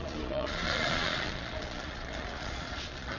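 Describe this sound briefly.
Outdoor street ambience.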